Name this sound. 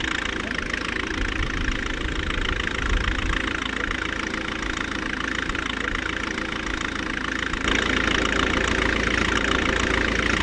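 tractor engine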